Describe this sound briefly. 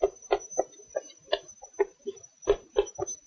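Chalk tapping and scratching on a blackboard as equations are written: a string of short, faint taps at an uneven pace, a few of them heavier knocks.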